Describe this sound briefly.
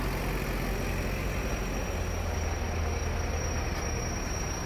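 Diesel engines of New Holland farm tractors running at low speed as they drive slowly past, a steady, loud, low engine sound.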